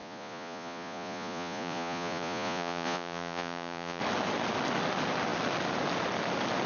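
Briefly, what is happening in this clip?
A steady roar of storm surf breaking on the beach, mixed with rain, during a hurricane.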